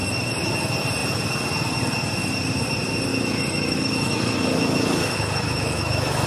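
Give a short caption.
Steady outdoor ambience: a constant high-pitched whine over a background hiss.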